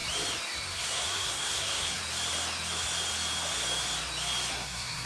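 Electric drill spinning a paddle mixer to agitate a bucket of thick LizardSkin spray-on sound deadener. The motor runs with a steady whine that dips briefly in speed several times.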